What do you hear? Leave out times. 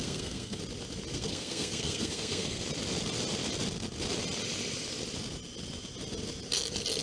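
Motorcycle riding at road speed: wind rushing over the microphone with the engine running underneath.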